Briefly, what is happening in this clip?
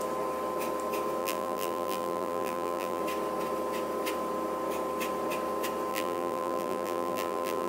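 Paper towel rubbed along the steel blade of a yanagiba knife: a dry, scratchy rustle made of many small irregular clicks. A steady hum with a few clear tones runs underneath.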